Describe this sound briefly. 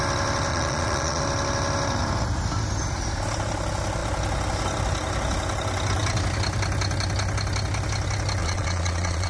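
Mack MP7 10.8-litre inline-six diesel engine running at idle with a steady diesel clatter.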